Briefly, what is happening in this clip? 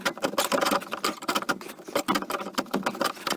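Hand-held metal-cutting Sawzall blade, clamped in vise grips, rasping back and forth through a steel transmission cooler line. The fast strokes run together into a continuous scraping, sped up in a time lapse.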